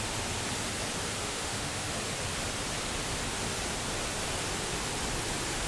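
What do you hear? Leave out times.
Small waterfall pouring into a shallow rocky pool, a loud steady rushing of falling and splashing water.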